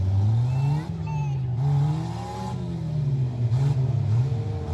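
Several stock car engines revving hard, their pitch climbing and dropping again and again as the cars accelerate through a bend.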